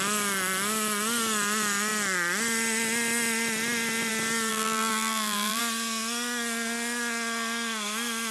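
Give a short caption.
Two-stroke chainsaw running at full throttle as it rips a log lengthwise in a chainsaw mill, its engine pitch wavering and dipping as the chain loads up in the cut.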